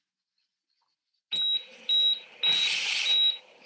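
High-pitched hospital heart-monitor beeps at a steady pace, about one every 0.6 s, starting about one and a half seconds in. A loud rush of hiss runs under the middle beeps.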